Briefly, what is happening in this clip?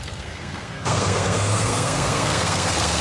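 Heavy off-road racing trucks running hard through mud and water.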